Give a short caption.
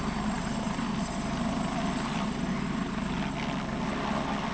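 Agusta A109 helicopter's turbine engines and main rotor running steadily on the ground, with a high whine over a low rotor drone.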